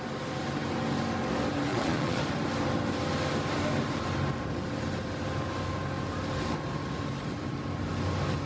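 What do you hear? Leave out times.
A large river passenger launch's engine running with a steady hum, over the rush of water along the hull and wind buffeting the microphone.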